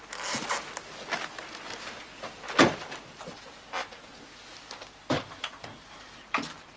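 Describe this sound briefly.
Irregular knocks and clicks of footsteps and handling in a room, about a dozen in all.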